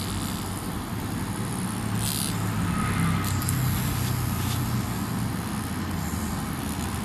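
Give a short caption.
Tattoo machine running steadily as it shades a tattoo, a low hum under a haze of background noise.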